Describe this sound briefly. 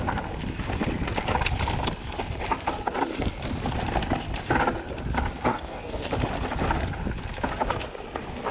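Vitus Sommet CRX mountain bike descending a dirt trail: tyres running over dirt and roots with a constant clatter of knocks and rattles from the bike, over a heavy low rumble of wind buffeting the microphone.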